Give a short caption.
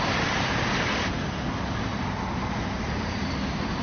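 Train running past close by: a loud, steady rumble and rattle.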